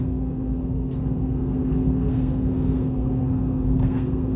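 Oracle cards being handled on a wooden table: a few faint soft taps and slides, over a steady low hum.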